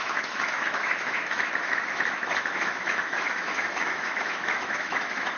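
A roomful of people applauding with sustained, steady clapping.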